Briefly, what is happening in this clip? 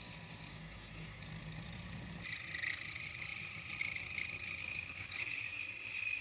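A machine tool cutting metal, plausibly machining the flat on top of a small steel part.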